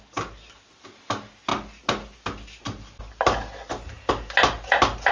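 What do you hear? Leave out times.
Garlic cloves pounded with a wooden pestle in a wooden mortar.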